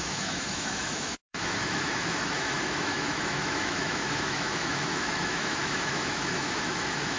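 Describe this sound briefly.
Steady noise of an automatic french fries processing line running.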